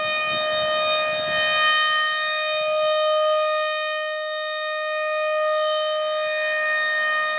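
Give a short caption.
American Signal RM-130 rotating outdoor warning siren sounding a steady alert tone at one unchanging pitch for a tornado-siren test, swelling and fading slowly as its horn turns toward and away.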